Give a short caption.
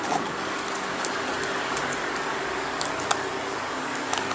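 Solder and flux melting under a soldering iron on the steel back of a guitar tone potentiometer: a few faint, scattered ticks and crackles.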